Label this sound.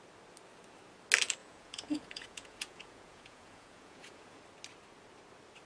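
knitting machine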